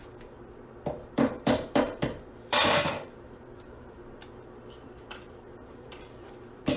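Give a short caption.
Metal clinking and knocking on a workbench as small transformers are taken apart: hand tools and steel core pieces striking one another. The strokes come in quick runs of several, with a few single knocks between.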